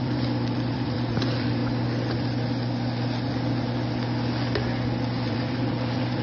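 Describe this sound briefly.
Eggroll-in-a-bowl filling sizzling in a hot pan as it is stirred with its sauce, with a few sharp clicks of the utensil against the pan, over a steady low hum.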